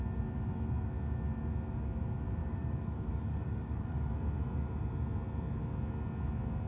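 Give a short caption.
Steady cabin noise of a Boeing 737-800 airliner in flight: the CFM56 engines and the airflow make a loud, even low rumble with a few steady hum tones over it.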